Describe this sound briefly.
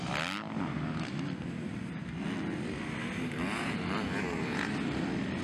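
Motocross bike engines revving hard on a dirt race track, their pitch rising and falling over and over with throttle and gear changes.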